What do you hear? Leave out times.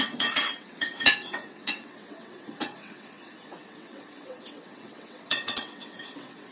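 Dishes and cutlery clinking.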